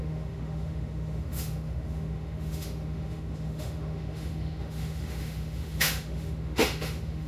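Ship's engines on a car ferry running with a steady low hum. Two short sharp knocks come past the middle, under a second apart.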